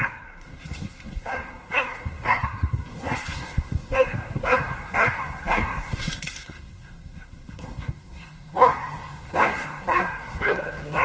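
Tracking dog barking at bay (Standlaut) at a wounded red deer stag it is holding: sharp barks in runs of several, about two a second, with a pause of about two seconds a little past the middle.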